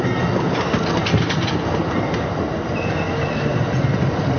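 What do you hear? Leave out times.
Railroad crossing bell ringing in a steady rhythm as a passenger train approaches.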